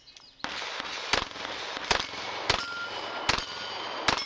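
A 9mm Open-division pistol with an Ottocomp compensator firing a quick string of about six shots, a little under a second apart, at steel plates. Some shots are followed by the short ring of the struck steel.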